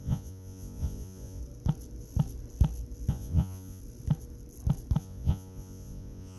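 Fingertip taps on a smartphone's touchscreen keyboard, about a dozen short taps at an uneven typing pace, over a faint steady hum.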